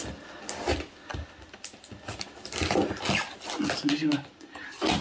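Hands picking at and tearing packing tape on a taped cardboard parcel, with crinkling and scattered small clicks and knocks against the box.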